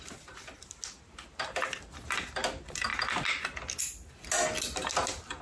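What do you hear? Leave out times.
Irregular clicks, taps and light rattles of small metal fittings and hand tools, as motorcycle throttle cable ends are worked loose by hand, with a few dull bumps among them.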